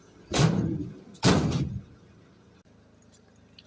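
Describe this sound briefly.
Metal scrap and bicycles being handled and set down.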